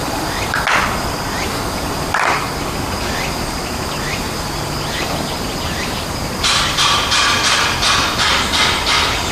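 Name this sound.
hand claps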